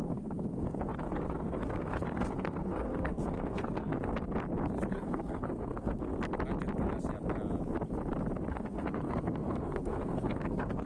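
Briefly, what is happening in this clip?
Strong wind buffeting the microphone: a steady, loud low rumble with scattered crackles, which drowns out the voice.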